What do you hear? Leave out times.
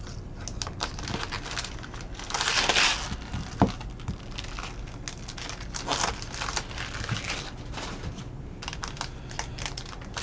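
Trading-card pack wrapper being crinkled and torn open by hand.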